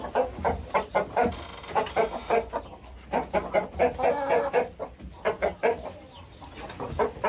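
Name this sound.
chicken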